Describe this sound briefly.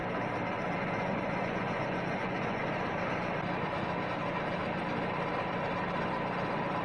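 Giddings and Lewis model 25 horizontal boring mill running, its face mill cutting across the flange face of a cast-iron exhaust manifold.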